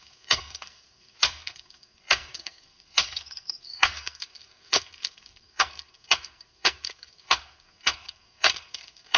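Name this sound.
axe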